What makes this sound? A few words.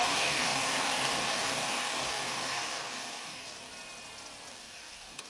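engine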